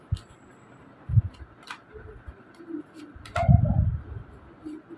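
Tarot cards being handled on a table: a few light clicks and taps scattered through, with a louder soft thump a little after three and a half seconds in and a sharp click at the end.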